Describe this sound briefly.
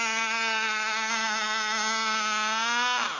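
Radio-controlled model pulling tractors' motors and drivetrains whining under load as they drag a weight-transfer sled. There are three pulls.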